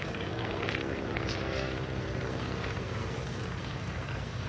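Stinson Reliant's radial piston engine and propeller running steadily in flight, a continuous engine drone as the aircraft passes overhead.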